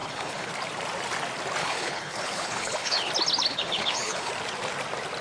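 Steady rush of falling, splashing water from a creek cascade, with a songbird singing one quick phrase of rapid whistled notes about two and a half seconds in.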